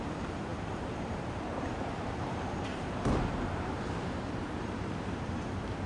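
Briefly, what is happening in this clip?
Steady road traffic noise.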